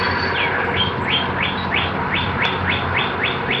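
A bird singing a series of about a dozen short whistled notes, each sliding downward, that come slightly faster as it goes on.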